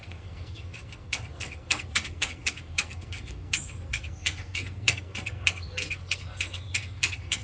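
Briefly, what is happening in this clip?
An umbrella cockatoo's claws clicking and tapping on a glass tabletop as it walks, in quick irregular taps.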